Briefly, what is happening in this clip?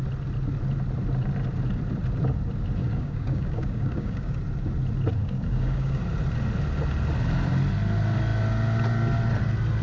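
Outboard motor on a small skiff running steadily at cruising speed, with the boat moving across open water.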